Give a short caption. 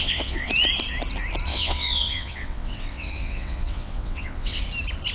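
Several birds singing and calling, overlapping chirps and warbles throughout, over a steady low hum.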